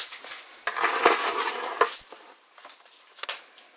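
Rustling and light clicking of merchandise being handled: a fabric lanyard and a cardboard toy box picked up and turned over. It is loudest for about a second from a second in, then thins to scattered small ticks.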